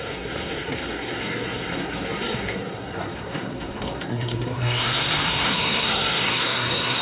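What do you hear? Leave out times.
Water from the sensor faucet of an M7 railcar restroom sink running and splashing into the basin.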